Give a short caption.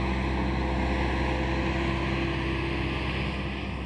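A few short knocks.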